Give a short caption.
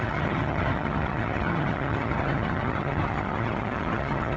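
SUV engine running at low speed while towing a caravan, a steady low hum with a few light knocks.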